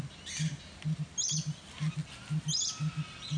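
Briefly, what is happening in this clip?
Many birds chirping and calling at once, short high chirps and whistles scattered throughout, over a steady low hum.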